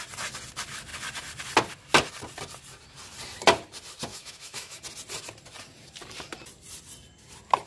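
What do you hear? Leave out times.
A paintbrush loaded with toothpaste scrubbing a motorcycle's engine casing: fast rasping brush strokes, with a few sharp knocks as the brush strikes metal parts.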